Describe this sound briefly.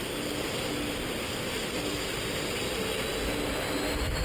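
Skyartec Wasp V3 RC helicopter in flight: a steady hum from its rotor and motor.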